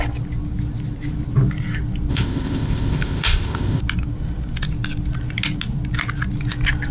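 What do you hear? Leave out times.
Plastic shell of an Audi A8 smart key fob being pried open with a flat tool: a scatter of small sharp plastic clicks and snaps.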